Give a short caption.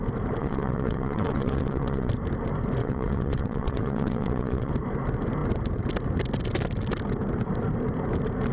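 Steady, muffled rush of wind and road noise picked up by a handlebar-mounted camera on a road bicycle riding on a rough rural road, with frequent small knocks and rattles as the bike goes over bumps.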